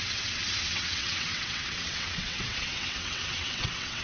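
Speckled trout fillets frying in melted butter in a skillet: a steady sizzling hiss.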